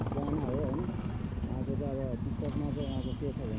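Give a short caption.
Motorcycle engine running at low speed in city traffic, a steady low rumble mixed with wind on the helmet microphone, under a man's talking.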